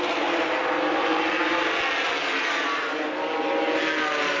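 A pack of race trucks running at speed on an asphalt oval, several engines heard at once, their pitch rising and falling as the trucks pass.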